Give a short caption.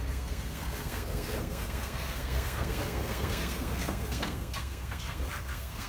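Whiteboard eraser being rubbed across the board, a soft scrubbing noise, over a steady low hum.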